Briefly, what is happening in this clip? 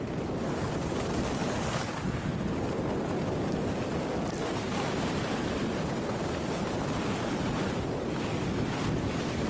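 Wind rushing over the action-camera microphone, mixed with skis running over packed snow on a fast downhill run.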